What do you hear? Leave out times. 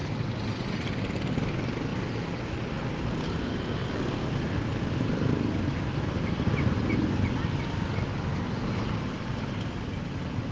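Motorcycle engine running steadily with road rumble, riding slowly in dense traffic among other motor scooters and cars.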